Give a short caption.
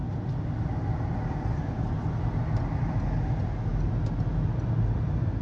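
A vehicle driving on the road: a steady low engine and tyre rumble.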